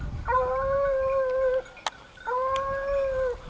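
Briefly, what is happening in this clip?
A hunting dog baying on a wild boar hunt.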